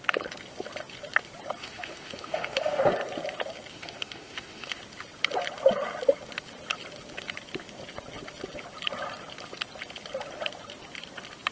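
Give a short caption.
Muffled underwater water sounds heard through an action camera's waterproof housing.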